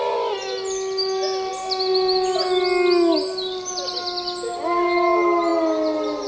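Several dogs howling together, long drawn-out notes at different pitches that sag at the end. The first chorus breaks off about halfway through and a second starts about four and a half seconds in. Birds sing quick high trills over it.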